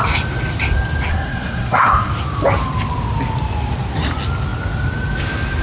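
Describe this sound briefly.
Small dogs play-wrestling and barking in quick runs of short, high yaps, with pauses between the runs. A far-off siren wails slowly up and down underneath.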